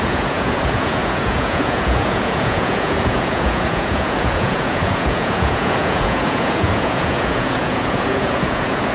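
The Aare river rushing through its narrow rock gorge: a steady, even rush of fast-flowing water.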